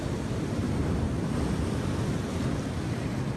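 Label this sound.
ocean waves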